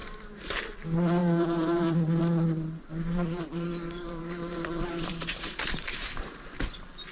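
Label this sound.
insect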